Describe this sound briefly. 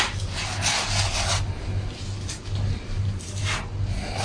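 Rustling and rubbing of artificial flowers being pressed into the arrangement's foam by hand, in irregular swishes over a steady low hum.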